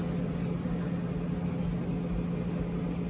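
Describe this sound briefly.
Steady low electrical hum of room noise.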